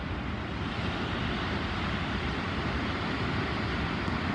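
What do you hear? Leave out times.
Wind blowing on the microphone over the steady roar of big-wave surf breaking.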